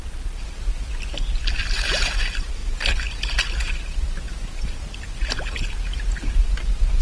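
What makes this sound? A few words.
fish splashing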